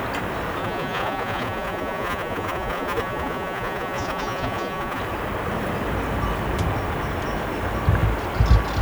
Patmos, Liginou, Griechenland - Vor dem Haus
Ich stehe im Windschatten, vor dem Haus.